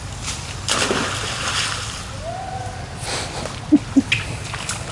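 Pig-tailed macaques splashing and sloshing water as they play in a pond, with two sharp slaps on the water about four seconds in.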